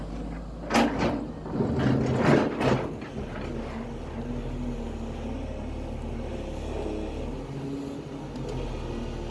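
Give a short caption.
JCB excavator's diesel engine running steadily, its pitch shifting as the hydraulics work.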